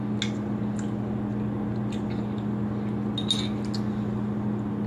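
A few faint mouth smacks and small clicks from a person tasting baby food off a spoon, over a steady low hum; the sharpest click comes about three and a half seconds in.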